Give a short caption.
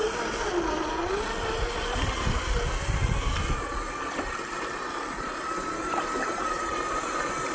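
Electric motor and steel-gear gearbox of an RC scale rock crawler (Xtra Speed XS01, 550 21T brushed motor) whining, its pitch wavering up and down, over a steady hiss of running creek water.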